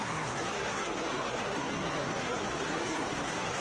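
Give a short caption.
Motorcycle riding at speed: steady rushing wind noise on the camera microphone, with the engine faint underneath.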